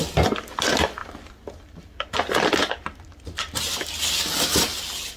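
Plastic bag of dry cat food crinkling as it is handled and turned over: a series of sharp crackles, with a longer rustle between about three and four and a half seconds in.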